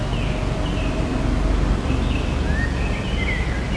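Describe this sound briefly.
Birds singing faintly in woodland, a series of short chirps and slurred, falling notes, over a faint low rumble.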